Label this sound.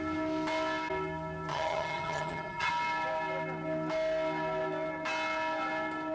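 church bell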